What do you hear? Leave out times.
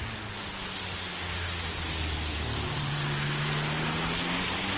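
McLaren 720S twin-turbo V8 accelerating away on a wet road.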